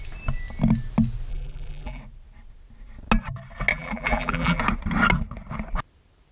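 Footsteps and handling noise from a handheld camera carried down stairs and into a room: a few dull thuds, then sharp clicks and rustling. The sound cuts out abruptly about two thirds of the way through.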